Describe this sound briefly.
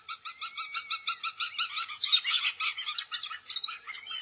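Northern goshawk nestlings begging loudly for food as an adult arrives at the nest. The calls are arching and squealing.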